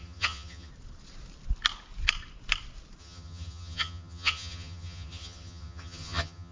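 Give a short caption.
Hand pruning shears snipping plant stems.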